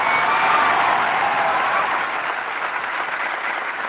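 Large audience applauding, with a few cheering voices over the clapping in the first two seconds; the applause eases off slightly after that.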